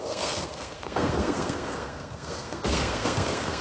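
All-weather floor mats being pulled out of a cardboard box: scraping and rustling of the mats against the cardboard, a couple of light knocks, and one sharper thump about three seconds in.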